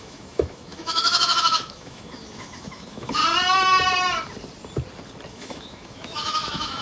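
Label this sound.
lamb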